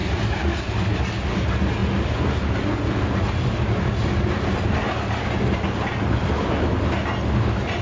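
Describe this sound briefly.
Covered hopper cars of a freight train rolling past close by: steady, unbroken noise of steel wheels running on the rails.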